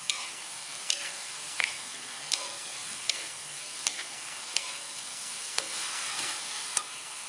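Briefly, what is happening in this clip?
Sponge gourd chunks sizzling in a hot metal wok.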